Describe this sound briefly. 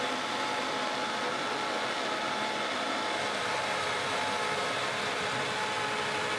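Countertop blender running steadily at high speed with a continuous motor whine, blending soaked cashews with coconut milk, coconut oil and water into a smooth cashew cream.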